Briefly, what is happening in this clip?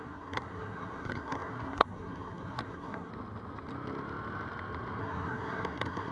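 ATV engine running under way, its pitch drifting up and down, with frequent sharp clicks and knocks scattered through.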